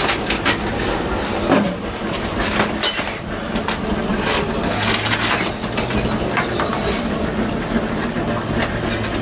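Long metal hooks clinking and scraping against the inside of a clay tone oven as bread is pried off its hot walls: irregular sharp clicks and knocks, the loudest about one and a half seconds in, over steady background noise.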